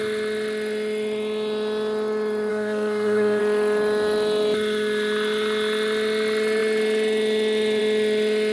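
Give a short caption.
Hirobo Shuttle radio-controlled helicopter's glow engine and rotors running with a steady high drone, the pitch holding level while the sound swells and fades as the model moves about in the hover.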